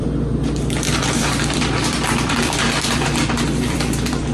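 A plastic bag of shredded cheese crinkling and rustling as a hand digs in and pulls out cheese: a dense run of irregular crackles from about half a second in until near the end, over a steady low hum.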